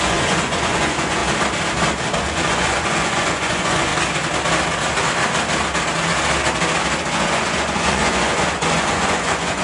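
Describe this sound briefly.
A long string of firecrackers going off in rapid, continuous crackling.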